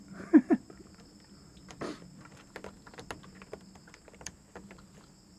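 Tortoiseshell cat giving two short, loud, hoarse frog-like croaks close together about half a second in, an unusual voice for this cat, followed by scattered rustles and clicks. Steady high insect chirring runs underneath.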